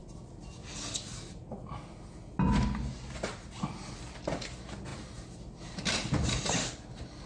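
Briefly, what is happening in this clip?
A steel-rimmed winter tire being handled and fitted onto a car's wheel hub.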